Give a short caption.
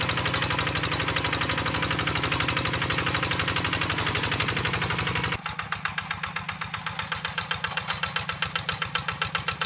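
Single-cylinder diesel engine of a two-wheel hand tractor running steadily with an even, rapid pulse while it pulls a plow through wet field soil.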